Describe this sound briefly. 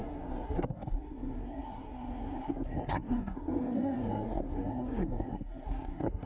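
Enduro dirt bike engine heard close up from the rider's helmet, its pitch rising and falling over and over as the throttle is worked on a rocky climb, with scattered sharp knocks and clatter from the bike over the rocks.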